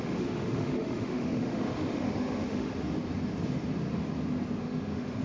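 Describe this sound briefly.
A double-deck electric commuter train pulling into the platform and slowing to a stop, with a steady loud running noise and a low hum.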